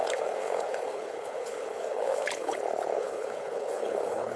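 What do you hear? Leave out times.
A large chorus of frogs croaking at once in a spring breeding pond: a steady, dense mass of overlapping calls, with no one call standing apart for long.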